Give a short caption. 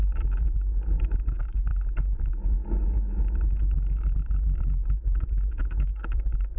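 Mountain bike ridden fast over a rough dirt trail, picked up by a camera riding along: a loud, steady low rumble of wind buffeting the microphone and the bike jolting, with scattered clicks and rattles from bumps in the ground.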